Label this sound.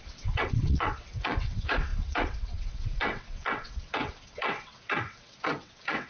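hammer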